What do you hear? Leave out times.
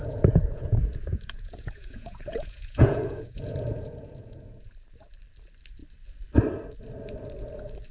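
Water heard through an underwater camera's microphone.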